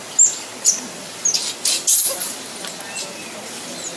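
A run of short, high-pitched animal chirps or squeaks, about five in the first two and a half seconds, the loudest a little after two seconds in.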